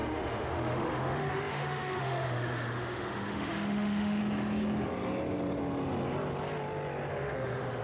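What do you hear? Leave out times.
Dirt-track Midwest Modified race cars running on the track, their V8 engines rising and falling in pitch over and over as they accelerate and lift, with more than one car heard at once.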